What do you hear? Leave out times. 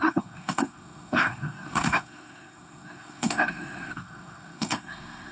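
Irregular clicking on a computer while a screen share is being set up.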